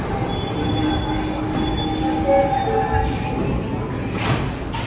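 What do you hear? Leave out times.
An R142 subway train standing at the platform.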